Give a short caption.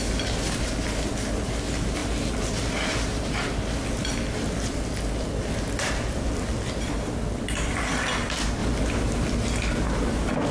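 Pots, dishes and utensils clinking and scraping now and then over a faint steady background.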